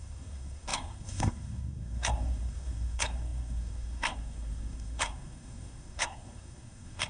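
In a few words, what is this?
clock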